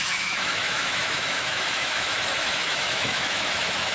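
Bone-in chicken pieces sizzling in hot oil in a kadhai on medium flame, a steady even frying hiss.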